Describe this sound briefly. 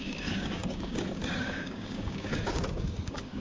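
Mountain bike being ridden hard over a dirt cross-country course.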